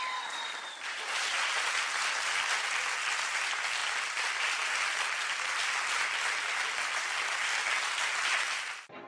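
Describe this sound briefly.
Theatre audience applauding loudly.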